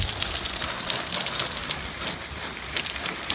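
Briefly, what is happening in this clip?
Garden hose spray hissing steadily as water is sprayed over leafy plants and soil, a crackly patter of droplets on the leaves.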